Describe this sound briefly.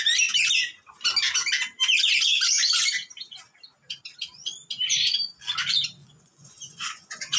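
A mixed aviary of small parrots and finches (lovebirds, long-tailed parakeets, Java sparrows and cockatiels) squawking and chirping over one another in repeated shrill bursts with short pauses between.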